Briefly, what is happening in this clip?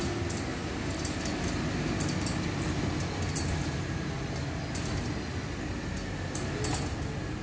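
Inside a moving LiAZ-5293.60 city bus: its diesel engine and road noise make a steady low rumble, with scattered clicks and rattles.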